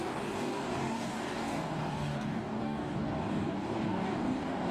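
A field of hobby stock dirt-track race cars racing by, many engines running at once with several engine pitches overlapping and shifting.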